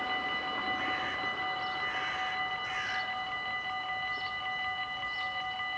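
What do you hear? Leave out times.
Level-crossing warning bells ringing continuously at several steady pitches.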